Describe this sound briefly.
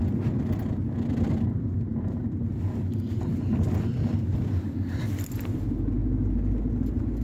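Ford Transit minibus on the move, heard inside the cabin: a steady low engine and road rumble, with scattered small rattles and knocks.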